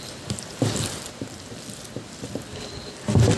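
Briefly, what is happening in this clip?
Fingers mixing rice and pork innards by hand on a plate: soft squishes and scattered light clicks.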